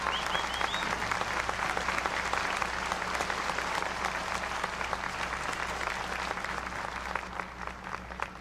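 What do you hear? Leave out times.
Large crowd applauding, many hands clapping at once; the applause holds strongly.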